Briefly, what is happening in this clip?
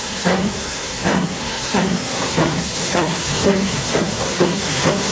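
Steam locomotive getting under way.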